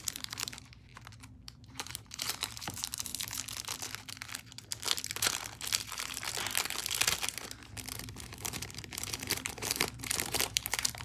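Small clear plastic bags crinkling and rustling as they are handled and opened, with a brief lull about a second in.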